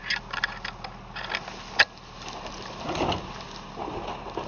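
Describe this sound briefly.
Metal climbing hardware (carabiners and rope rings) jingling and clicking, with oak branches knocking and scraping as a climber moves through the tree. The clicks and knocks come irregularly.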